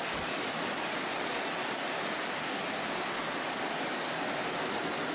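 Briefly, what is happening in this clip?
Steady rain falling on leaves and wet pavement: an even hiss with no breaks.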